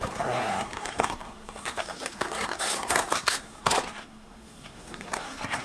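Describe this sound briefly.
Crinkly plastic packaging of Oreo cookies being torn open and handled, in irregular crackling bursts with short pauses and a few sharp clicks.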